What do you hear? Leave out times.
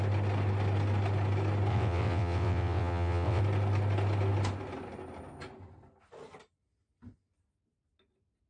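Metal lathe running with a steady motor hum while the tool counterbores an aluminium collar held in the three-jaw chuck.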